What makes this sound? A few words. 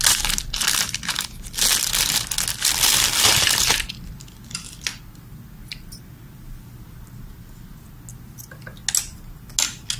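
plastic bag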